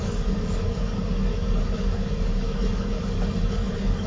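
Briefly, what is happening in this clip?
A steady low hum runs throughout.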